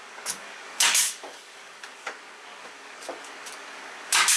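Pneumatic nail gun firing nails into the wood of a cabinet face, three shots, each a sharp pop with a short burst of exhaust air. The shots come at the start, about a second in, and near the end, with faint clicks between them.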